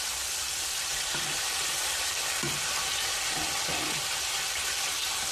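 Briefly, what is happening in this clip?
Flour-dredged pork neck bones sizzling steadily as they shallow-fry in hot oil in a skillet. A few sharp clicks of a metal fork against the pan as the pieces are turned.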